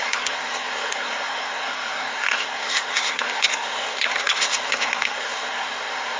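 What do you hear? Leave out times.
Clicks and light rattling of test leads and alligator clips being handled and reclipped on a valve amplifier chassis, in scattered groups, over a faint steady hum.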